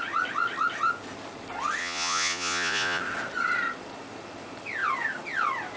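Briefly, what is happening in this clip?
Domestic canary singing: a long rolling trill of fast repeated notes.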